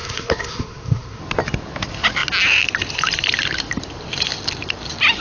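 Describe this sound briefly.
Hand-held plastic lime squeezer pressing halved limes over a bowl.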